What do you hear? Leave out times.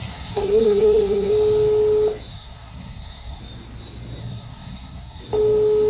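Telephone ringback tone of an outgoing call.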